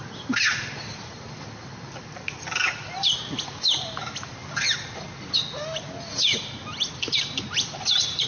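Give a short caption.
Baby long-tailed macaque calling.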